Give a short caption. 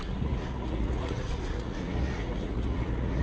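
Steady low rumble of an idling heavy diesel truck engine, with wind blowing on the body-worn microphone.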